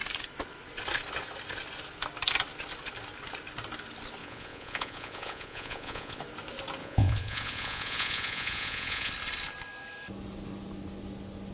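Spray bottle spritzed and a rag wiping down the planer's plastic cover: a run of short clicks, squirts and rustles. About six and a half seconds in, a loud hiss starts with a thump, lasts about two and a half seconds and stops, and a steady low hum follows.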